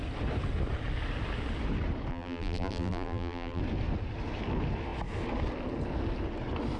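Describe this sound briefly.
Wind rushing over the camera's microphone and tyres rumbling over a dirt trail as a full-suspension enduro mountain bike descends at speed, with a few sharp knocks and rattles from the bike over bumps.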